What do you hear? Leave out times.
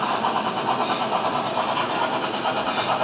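HO-scale model trains running on the layout: BR 50 model steam locomotives' electric motors whirring and tank-car wheels rattling along the track, a steady mechanical clatter.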